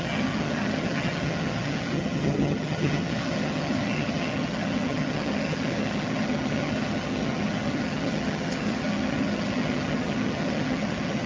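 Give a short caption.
MetroLink electric light-rail train pulling out of a station.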